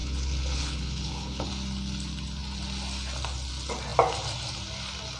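Spiced potato filling sizzling in hot oil in a pan while a perforated steel skimmer stirs and presses it into a mash, with occasional scrapes of the metal on the pan and a sharper clink about four seconds in. A low steady hum runs underneath.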